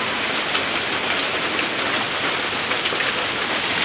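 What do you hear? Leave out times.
Steady rain falling on foliage and the yard, with close drops tapping here and there.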